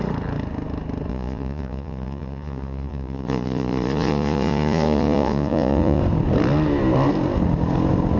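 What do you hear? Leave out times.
Kawasaki KX450F's single-cylinder four-stroke engine under load on a motocross ride, its pitch repeatedly climbing and dropping as the rider works the throttle through the gears.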